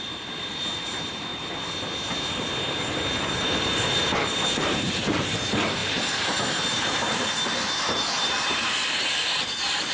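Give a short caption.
South Australian Railways steam locomotive RX207 hissing steam as it moves slowly and stands.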